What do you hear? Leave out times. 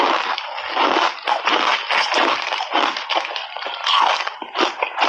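Ice chunks coated in matcha powder being bitten and chewed.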